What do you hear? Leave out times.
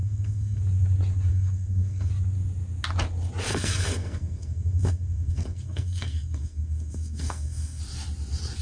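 Cardboard record jacket and paper inner sleeve handled by hand: rustling and sliding as a gatefold sleeve is opened and the inner sleeve is taken out.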